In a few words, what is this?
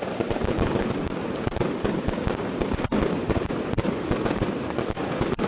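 fireworks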